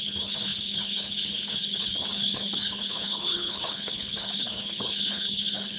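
Felt-tip marker scratching on paper in short strokes as words are written, over a steady high-pitched hiss or chirring and a faint low hum.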